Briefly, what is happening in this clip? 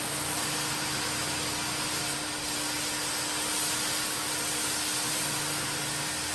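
Mytee Lite 8070 carpet extractor's vacuum motor running steadily, with a low hum that cuts out and back in several times.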